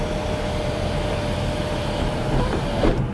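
Power sunroof of a 2018 Chevrolet Impala sliding open: its electric motor runs with a steady whine and stops about three seconds in, heard inside the car's cabin.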